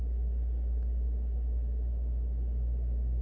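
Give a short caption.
Steady low rumble, an unchanging background hum with no other sound over it.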